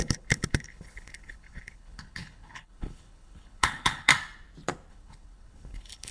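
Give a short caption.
Plastic toy cutting fruit handled and pulled apart.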